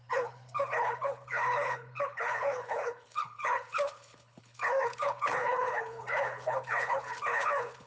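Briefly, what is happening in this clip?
Many kennelled hounds barking and baying together, overlapping calls with hardly a break.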